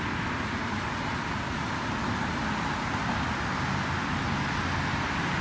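Road traffic close by: a steady rush of passing cars on the road.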